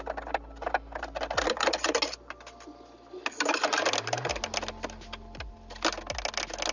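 Rapid light tapping and clicking on a car door panel from paintless dent repair tools working the dent, in several quick bursts with short pauses between them.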